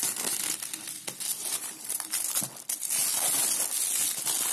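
Clear polythene wrapper being peeled off a cardboard box and crumpled by hand: scattered sharp crackles at first, then a denser, continuous crinkling from about three seconds in.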